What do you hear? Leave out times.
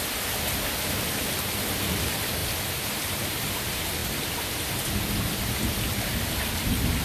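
Steady rain falling.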